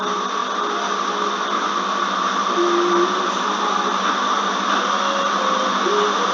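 Steady machine-like whirring hum with no change in level, with a few faint short tones sounding beneath it.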